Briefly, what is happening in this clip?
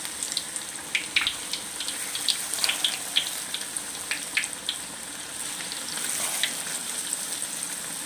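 Battered banana pieces deep-frying in hot oil in a wok: a steady sizzle with frequent, irregular sharp crackles and pops.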